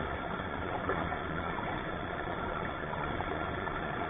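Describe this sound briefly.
Steady rush of a shallow rocky stream running over boulders.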